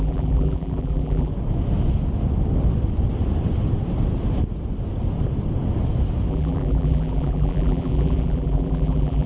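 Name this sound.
wind noise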